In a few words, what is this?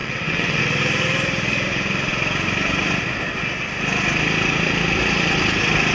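go-kart engine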